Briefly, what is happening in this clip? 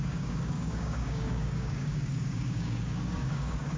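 Tyco slot cars running laps on a plastic oval track: a loud, steady electric-motor whir with a low hum and the rattle of the cars in the track slots.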